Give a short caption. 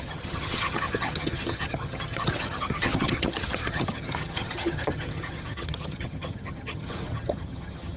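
A small poodle panting as it scrambles up a rocky trail, with scattered clicks and scuffs of steps on stone.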